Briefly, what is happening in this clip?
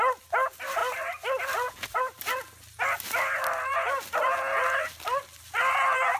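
Seven-month-old pups giving voice on a chase.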